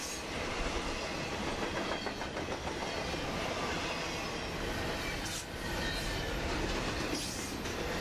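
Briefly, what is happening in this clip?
Double-stack intermodal freight train's loaded container cars rolling past close by, steel wheels clattering over the rail joints under a steady heavy rumble.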